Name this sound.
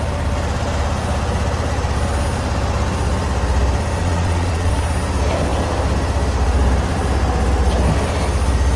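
scooter engine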